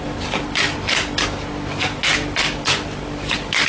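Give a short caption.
A deck of tarot cards being shuffled by hand.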